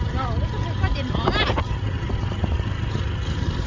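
A steady low rumble with a couple of short voice sounds, a faint one early and a louder, higher one about one and a half seconds in.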